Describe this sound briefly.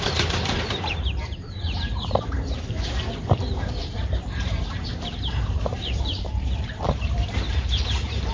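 Young chickens peeping and clucking, with many short high chirps scattered throughout.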